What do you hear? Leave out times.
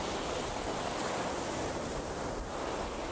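Shallow beach surf washing in over the sand, a steady rush with no breaks.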